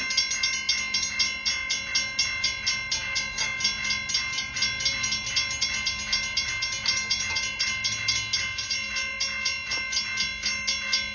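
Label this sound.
crossing bell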